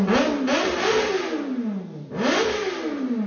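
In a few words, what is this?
motorcycle exhaust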